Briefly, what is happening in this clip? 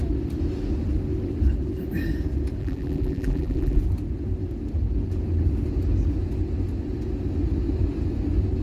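Steady low rumble inside the passenger cabin of an Airbus A320-family jet airliner taxiing on the ground, its engines running at taxi power.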